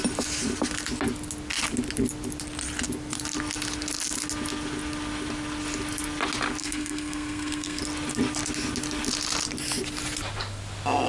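Clear plastic fish-store bag holding a coral being handled, twisted and opened over a bowl: repeated crinkling and sharp crackles of the plastic.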